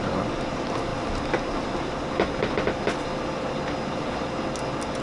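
Steady mechanical hum of kitchen machinery with a faint steady tone. Over it come a light tap about a second in, then a quick run of four or five sharp taps about halfway through.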